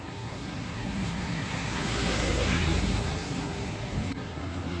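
Street traffic: a vehicle passes close by, its engine and tyre noise swelling and peaking about halfway through. Near the end a bus's engine grows louder as it approaches.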